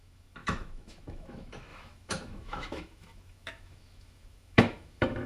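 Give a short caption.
Wooden boards and a cast-iron hand plane being picked up, moved and set down on a wooden workbench.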